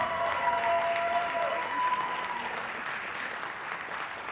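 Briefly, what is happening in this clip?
Audience applauding and cheering, with high-pitched whoops and shouts rising and falling over the clapping.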